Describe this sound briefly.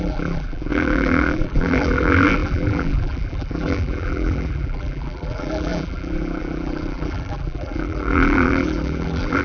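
KTM dirt bike engine heard from on the bike, revving up and down with the throttle as it rides a rough trail, with clattering knocks from the bike over bumps.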